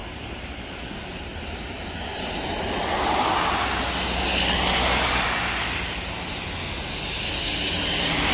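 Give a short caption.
Road traffic passing: a steady low rumble.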